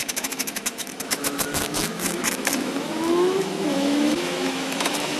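Ratcheting screwdriver clicking rapidly while undoing motorcycle seat bolts. The clicking stops after about two and a half seconds, a few short squeaks follow as the seat comes off, and the rapid clicking resumes near the end.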